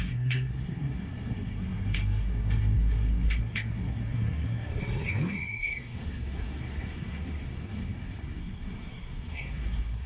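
Street traffic: a heavy road vehicle's engine rumbling past, with brief high squeals about four and a half seconds in and again near the end.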